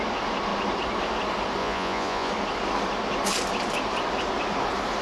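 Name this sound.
insect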